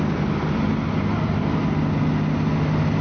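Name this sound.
diesel engine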